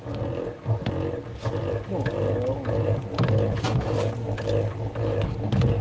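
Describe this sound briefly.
Kitchen knife scraping and clicking against honeycomb and its wooden frame as wax cappings are cut off, in short scrapes and taps throughout. Under it runs a steady hum with wavering pitch, typical of honeybees buzzing around the opened comb.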